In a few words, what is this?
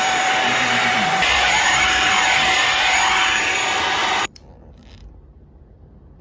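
vacuum cleaner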